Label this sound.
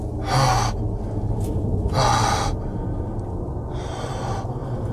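breathing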